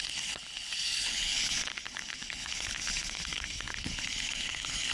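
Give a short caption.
Zip-line trolley pulleys running along the steel cable: a faint whine that slowly rises in pitch as the rider gathers speed.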